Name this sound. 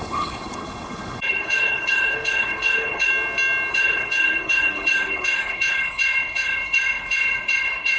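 crossing bell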